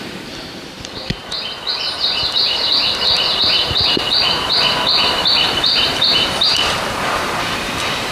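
A bird calling a long run of short, high, repeated notes, about four a second, slowing a little before stopping about six and a half seconds in. A sharp click sounds about a second in.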